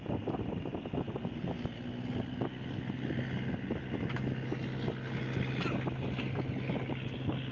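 Boat engine running with a steady low hum, against wind buffeting the microphone.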